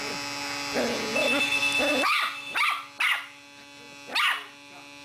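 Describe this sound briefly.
Rat terrier puppy barking: six short, sharp, high-pitched barks.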